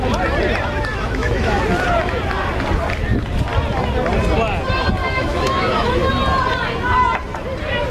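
Sideline chatter: several voices talking and calling out at once, with louder, higher-pitched shouting from about halfway through, over a steady low rumble.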